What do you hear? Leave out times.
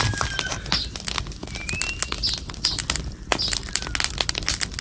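Wood cooking fire crackling, with irregular sharp pops over a low steady rumble. A bird gives a short chirping call a few times.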